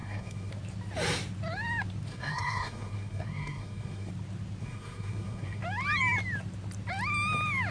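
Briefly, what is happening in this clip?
Newborn kittens mewing: short, high cries that rise and fall, coming in small clusters, over a steady low hum.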